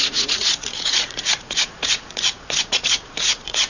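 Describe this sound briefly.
Sandpaper rubbed by hand over a doll's head covered in a soft filler coating.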